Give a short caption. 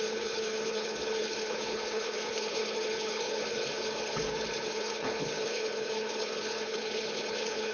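Presto Poplite hot air popcorn popper running, its fan motor giving a steady, unchanging hum.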